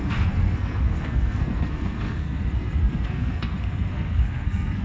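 Alishan Forest Railway narrow-gauge passenger train pulling out of the station and rolling past close by: a steady low rumble with a few sharp clacks of the wheels over the rail joints.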